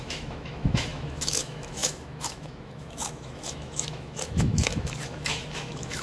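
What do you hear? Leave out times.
Crispy pan-fried golden threadfin bream tail being eaten.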